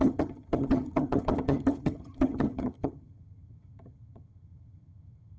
Running Footsteps on Wood Stairs
HIGH VOLUME WARNING. Foley recording of a person running up/down hardwood stairs with sneaker shoes on (specifically Vans).
step, floor, foley, foot, wood, stair, creaky, shoes, squeaking, hardwood, running, stairs, footsteps, shoe, steps, walk, run, feet